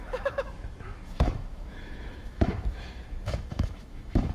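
Foam boffer swords striking a shield and each other in sparring: three sharp thwacks a second or more apart, with a lighter hit between the last two.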